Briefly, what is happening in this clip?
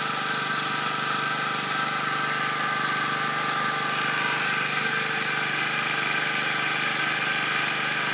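Electric-start petrol generator running steadily under load, charging a 12 V battery bank after it has started automatically on low battery voltage.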